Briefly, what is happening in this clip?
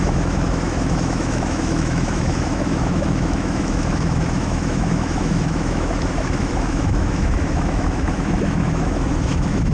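Moving river water and wind noise on the microphone aboard a drifting skiff.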